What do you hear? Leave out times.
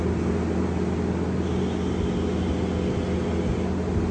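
Case SV340 skid steer's diesel engine running steadily under load while it works a grapple through manure.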